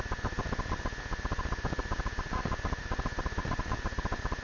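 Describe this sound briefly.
Steady hiss and fine crackle with a constant high whine, the noise of the recording's own input rather than any sound event.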